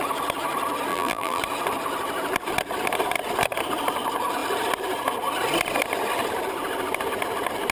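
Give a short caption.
Electric motor and gear drivetrain of a 1/10-scale Axial SCX10 Honcho RC crawler running, with a busy crackle of clicks and rattles as it drives over mud and dirt.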